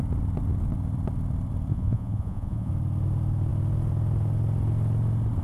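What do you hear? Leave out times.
Motorcycle engine running at road speed, heard from the rider's seat.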